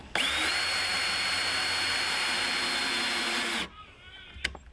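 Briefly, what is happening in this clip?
Cordless drill boring a hole in a plastic barrel.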